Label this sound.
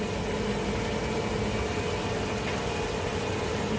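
wok and ladle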